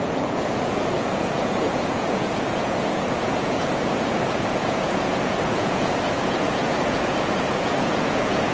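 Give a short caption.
Steady rush of falling and flowing water from Victoria Falls and the Zambezi River in its gorge, an even, unbroken noise.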